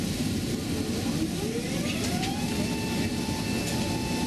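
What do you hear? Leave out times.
Airbus A380 cabin noise during descent: a loud, steady, low rush of engines and airflow heard from a window seat.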